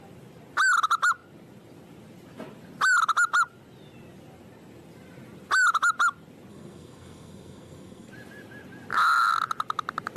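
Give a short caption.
Zebra dove (perkutut) cooing.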